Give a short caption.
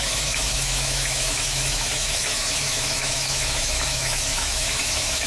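Murukulu deep-frying in hot oil in a pan: a steady bubbling sizzle, with a low hum underneath.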